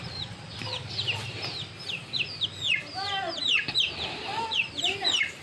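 Chicks peeping in a steady stream of short, high, falling chirps, several overlapping, with a few lower calls from older chickens around the middle.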